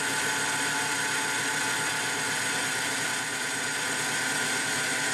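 Pulse-driven electric motor turning a generator under load, running steadily: a low rough hum with a steady high-pitched whine over it.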